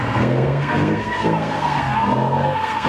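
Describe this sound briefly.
Infiniti G35's V6 engine revving up and falling back again and again, with tires squealing steadily underneath, as the car is driven hard on a race track.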